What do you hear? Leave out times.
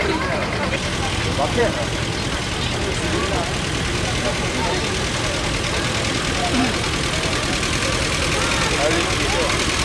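Vintage farm tractor engines running as old tractors and towed farm machinery pass.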